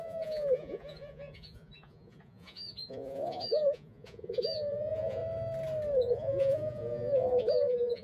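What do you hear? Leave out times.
Barbary doves (ringneck doves) cooing over and over.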